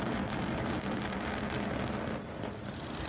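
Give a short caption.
Deep rumble of a high-rise apartment tower collapsing in a controlled explosive demolition, heard from a distance, with scattered crackles of falling debris.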